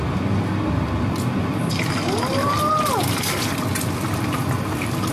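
Egg frying in a hot pan, sizzling; the sizzle turns louder and hissier about two seconds in as the egg goes into the oil.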